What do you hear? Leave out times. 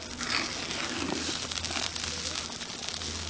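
Fish curry bubbling and sizzling in a pan, a steady dense crackle of popping bubbles.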